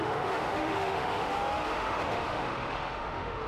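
V8 drag cars at full throttle accelerating hard off the start line, their engine note climbing in pitch with a break about two seconds in, like a gear change, then fading slightly as they pull away down the strip.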